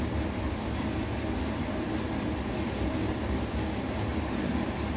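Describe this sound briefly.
Steady low rumble with a fainter hiss of background room noise, unchanging, with no distinct events.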